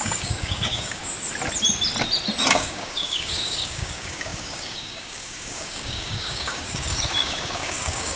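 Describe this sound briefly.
Hands washing chunks of raw rohu fish in water in a steel pot: soft, intermittent sloshing and squelching, with an occasional sharp knock of fish against the metal.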